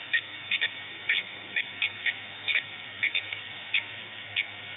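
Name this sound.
animal call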